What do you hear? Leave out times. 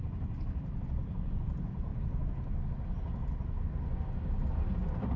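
Low, steady rumble of a TGV 2N2 Euroduplex high-speed train heard from inside the passenger coach as it runs along the line, with a few faint clicks.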